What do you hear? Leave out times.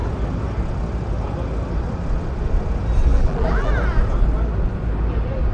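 Street ambience.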